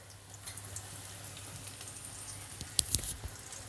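Bread slices deep-frying in hot ghee: a low, steady sizzle with scattered crackles, and a short, sharper burst of sizzling and clicks about three seconds in as another slice goes into the oil.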